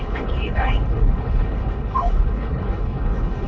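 Steady low road and engine rumble inside a car cabin at motorway speed, with a short faint beep about one and a half seconds in.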